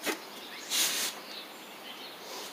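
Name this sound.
karate kata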